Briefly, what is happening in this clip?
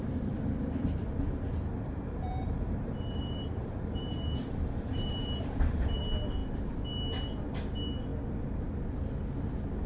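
Scania DC9 nine-litre five-cylinder diesel of a Scania K280UD double-decker bus heard from inside the cabin, running under load with road noise.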